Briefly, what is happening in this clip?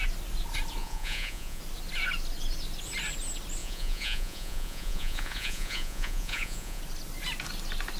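Wild birds chirping: many short, sharp chirps scattered throughout, sometimes several close together, with a softer, lower call coming and going.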